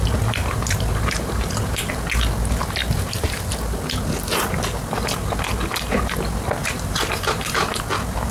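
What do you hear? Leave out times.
Close-miked chewing and mouth sounds of a person eating mutton curry and rice by hand: many irregular wet clicks and smacks, with fingers squishing the rice and gravy.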